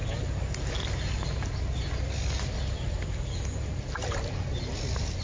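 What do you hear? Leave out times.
Outdoor riverbank sound: a steady low rumble, a few short high chirps, and scattered splashes and rustling clicks as a small caught fish is handled and unhooked at the water's edge.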